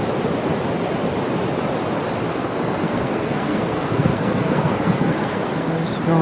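Ocean surf breaking on the beach, a steady wash of wave noise with some wind on the microphone. Near the end a loud held, pitched note starts and rises above the surf.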